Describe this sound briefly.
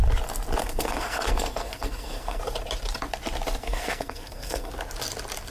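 Plastic shrink wrap and foil packaging of a Bowman's Best baseball card box crinkling and tearing as the box is unwrapped and the packs are pulled out.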